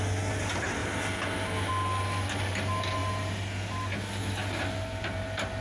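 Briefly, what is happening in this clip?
John Deere 320 skid steer's diesel engine running steadily under load as the machine drives and works its loader arms and bucket, with a whine that comes and goes and several sharp clanks.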